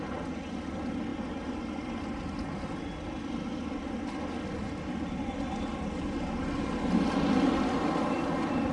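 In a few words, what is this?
engine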